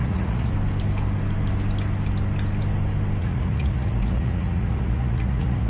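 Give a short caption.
A steady low hum with an even hiss, with faint scattered small ticks over it.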